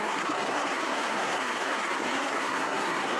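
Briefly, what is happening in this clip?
Shallow stream running over rocks in small rapids: a steady rushing and gurgling of water.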